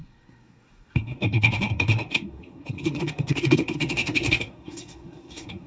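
Metal being scraped on a soldered copper-and-brass ring to clean off excess solder: a small click, then two long scraping runs and a few shorter strokes near the end.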